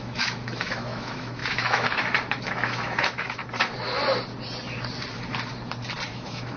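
Sheets of paper and stiff construction-paper crafts rustling and crinkling as they are leafed through and shuffled, busiest in the middle.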